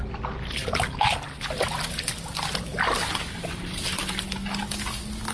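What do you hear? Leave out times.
Water sloshing and splashing irregularly as a large hooked carp is pulled through reeds at the water's edge, with reed leaves rustling. The fish is spent and gives only weak splashes. A faint steady hum sits underneath.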